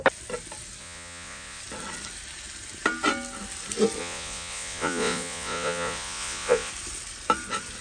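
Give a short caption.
A knife chopping garlic on a wooden cutting board.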